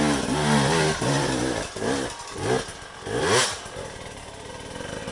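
Dirt bike engine revved in a run of short throttle blips, about five, each rising and falling in pitch, as the bike is worked up a rocky climb; it settles lower near the end.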